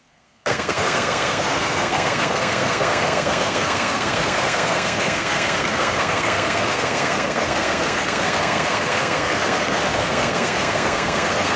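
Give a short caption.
A huge roll of Chinese red firecrackers going off in one continuous, rapid crackle.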